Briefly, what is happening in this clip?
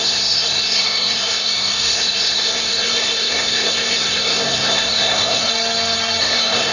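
SCR5040 CNC router's spindle running, its small end mill cutting an acrylic sheet: a loud, steady high whine over a low hum.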